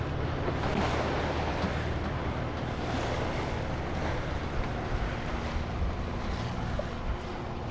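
Wind and sea rushing past a yacht under way, a steady wash of water along the hull, with one sharp knock about half a second in.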